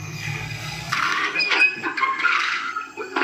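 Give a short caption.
A heavy diesel engine running with a steady low hum.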